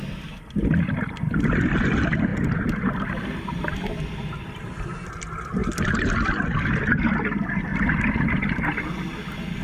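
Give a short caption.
Scuba regulator breathing heard underwater.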